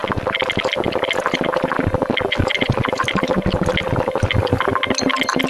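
Experimental film soundtrack: a dense, fast crackle of clicks over a steady drone, with short high blips scattered through it.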